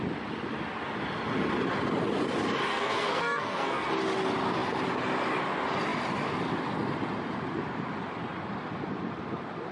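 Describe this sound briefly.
WDP4B diesel-electric locomotive with its EMD two-stroke diesel engine running as the train approaches, its horn sounding several times.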